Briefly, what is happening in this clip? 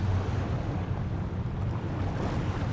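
Sea water washing gently against the shore, with a steady wind rumble on the microphone.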